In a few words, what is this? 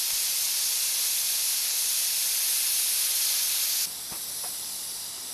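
pressure cooker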